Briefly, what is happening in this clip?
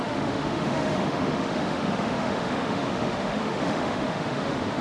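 A steady, even rushing noise with no distinct knocks, clicks or tones.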